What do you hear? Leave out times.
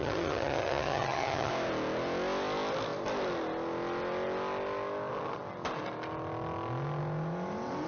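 383 stroker LT1 V8 in a Mustang sitting at the line with a steady low rumble.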